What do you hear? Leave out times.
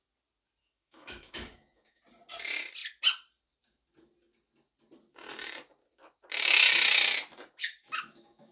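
Quaker parrot (monk parakeet) calling: a few scattered harsh squawks.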